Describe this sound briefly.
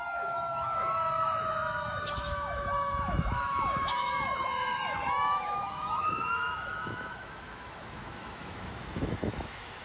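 Fire apparatus sirens, several at once.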